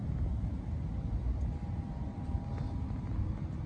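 Steady low rumble of outdoor street ambience: distant road traffic and wind on the microphone.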